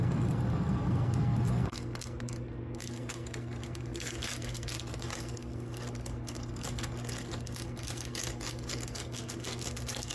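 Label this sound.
kitchen cooking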